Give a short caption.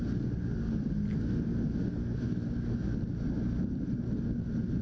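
Side-by-side UTV engine running steadily as the machine drives along a wet gravel trail, heard from onboard, with wind on the microphone.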